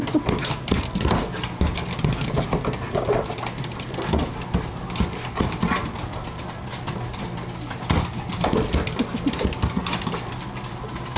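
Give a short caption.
Small terrier playing with a basketball on a hardwood floor: many sharp knocks and scrabbles from her claws and the ball, mixed with the dog's short whines.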